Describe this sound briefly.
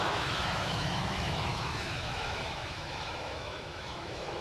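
Jet engines of Douglas A-4 Skyhawks running, a loud rush with a steady high whine.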